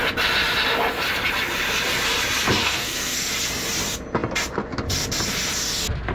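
A steady, loud hiss that breaks off briefly near the end, with a few light knocks as a plastic step panel is pressed into place on a truck cab.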